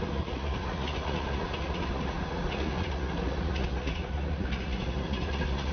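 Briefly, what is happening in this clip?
Freight train of covered hopper cars rolling past at steady speed: a continuous low rumble of steel wheels on rail, with scattered clicks and clacks as the wheels pass over the rail joints.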